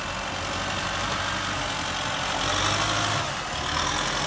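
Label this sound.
tractor engine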